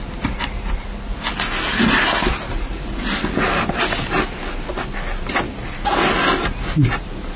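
Irregular scratchy rubbing strokes of a small tool pushing felt edges down into the grooves of a polystyrene foam pumpkin, with a couple of sharper ticks.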